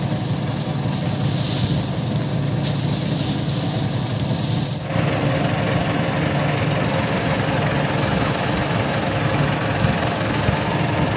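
A small boat engine running steadily at idle, its tone changing abruptly about five seconds in.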